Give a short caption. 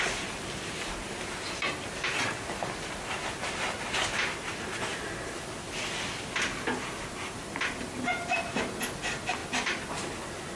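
Wood fire burning in a wood stove behind its closed glass door, crackling and popping irregularly.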